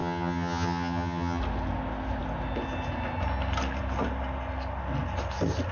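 Steady low hum with a few scattered knocks and clicks, the loudest two near the end: live sound of a washing machine being cleaned.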